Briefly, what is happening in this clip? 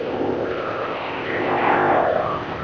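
Propeller-driven WWII fighter's V-12 piston engine running through aerobatic manoeuvres overhead.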